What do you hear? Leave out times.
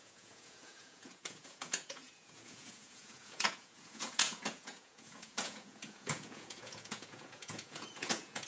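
Plastic clicks and knocks as the lid of an Electrolux Turbomatic Z380 canister vacuum is closed and latched over a new bag.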